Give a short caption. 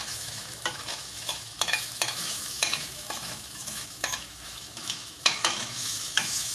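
Spatula scraping and knocking against a stainless steel frying pan as chicken pieces are stirred, in many irregular strokes, over a steady sizzle of the chicken frying in soy sauce.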